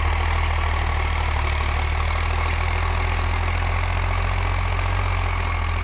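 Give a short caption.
Sonalika DI 50 tractor's diesel engine running steadily while pulling a seven-tine cultivator through dry soil, slowly fading as the tractor moves away.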